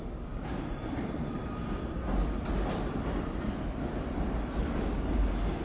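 New York City subway train pulling into the station: a loud, steady rumble of wheels on rails with occasional clacks, growing louder as the cars run past close by.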